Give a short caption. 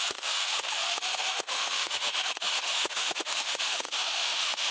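Fireworks display: a dense, continuous crackle of many small reports at a steady loud level, without pause.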